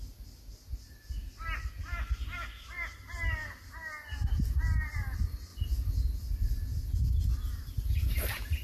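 A crow calling a run of about eight harsh caws, each sliding down in pitch, over about four seconds. From about halfway through there is a low rumble, and a single sharp click comes near the end.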